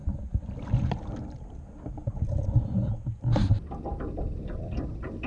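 Water splashing as a largemouth bass thrashes in a landing net, then knocks and clatter as the net and fish are handled on the boat deck, the loudest knock about three seconds in, over a steady low rumble.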